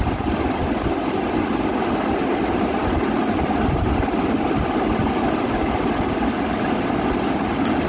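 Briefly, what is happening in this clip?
A steady mechanical hum.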